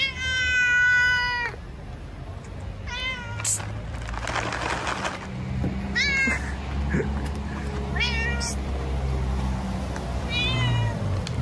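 Tabby cat meowing five times: a long, loud meow first, then four shorter meows a few seconds apart.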